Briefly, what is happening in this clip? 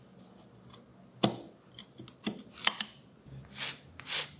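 Hand tools shaping a small walnut wedge: a chisel paring off shavings in a run of short, crisp strokes.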